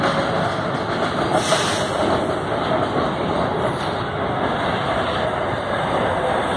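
Metro train pulling into the station, its wheels on the rails and its running gear making a steady roar as it comes alongside the platform.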